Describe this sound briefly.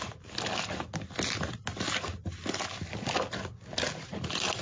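Slime being squeezed and kneaded by hand, giving dense, irregular crackles and pops.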